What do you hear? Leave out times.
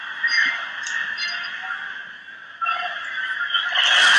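Stadium crowd noise from a televised football match: a steady murmur heard through thin, narrow broadcast audio.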